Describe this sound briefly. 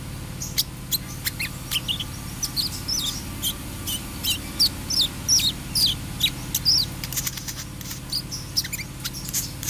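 Caged brown-throated sunbird (kolibri kelapa) singing in rapid runs of short, sharp, falling high chirps.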